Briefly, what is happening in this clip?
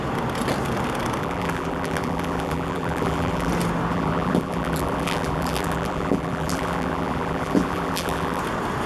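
Leather-soled Embossy AM Patrol riding boots with spurs stepping on concrete.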